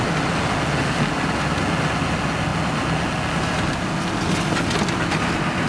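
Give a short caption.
Steady engine and road noise heard from inside a moving vehicle's cabin, with a low engine hum and a few faint clicks or rattles.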